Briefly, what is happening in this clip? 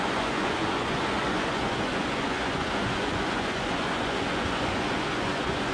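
Steady engine, rotor and wind noise inside a military helicopter cabin with the door open.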